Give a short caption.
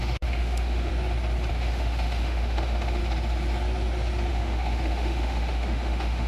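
Heavy diesel road-construction machinery running steadily: a backhoe loader driving up close with a load of dirt in its bucket and a road roller working behind it, a deep continuous engine drone with a faint even pulse.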